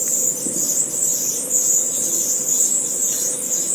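Onion-tomato masala sizzling in hot oil in a frying pan while it is stirred with a spatula: a steady high hiss that swells and fades with the stirring.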